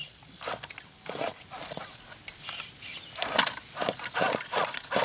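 RC rock crawler's tyres and chassis scraping and knocking against rock in irregular short bursts as the truck tips over onto its side.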